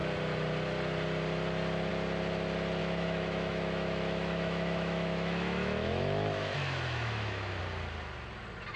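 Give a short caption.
Polaris RZR Turbo's engine through its stock (OEM) exhaust, measured for loudness.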